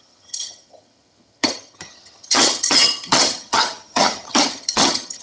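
A toddler banging a blue plastic object on a plastic high-chair tray: a couple of light knocks about one and a half seconds in, then steady, loud bangs about two to three a second.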